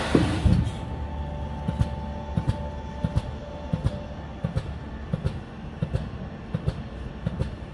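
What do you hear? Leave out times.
Fox vacuum skin packaging tray sealer running a cycle: a steady hum from its vacuum pump with a constant tone.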